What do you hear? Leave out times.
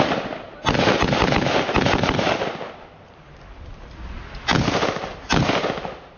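Rifle shots fired in a shooting-match stage: a few quick single shots.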